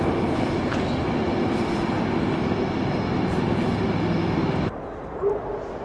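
Steady mechanical rumble with a low hum that cuts off abruptly about four and a half seconds in, leaving a much quieter background.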